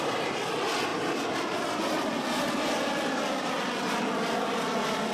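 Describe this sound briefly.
USAF Thunderbirds F-16 fighter jet flying overhead, its single jet engine loud and steady, with a slowly shifting pitch as it passes.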